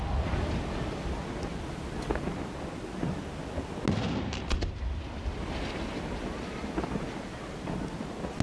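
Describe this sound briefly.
Fireworks display.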